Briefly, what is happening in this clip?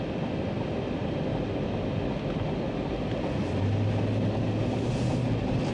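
Cabin noise of a 2021 Chevrolet Suburban Z71 being driven: steady road and engine noise.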